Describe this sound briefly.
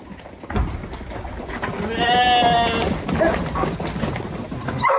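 Sheep bleating: a few short calls.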